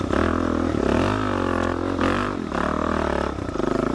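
Suzuki DR-Z400 dirt bike's single-cylinder four-stroke engine running under load on a steep dirt climb. Its revs rise and fall several times as the throttle is worked.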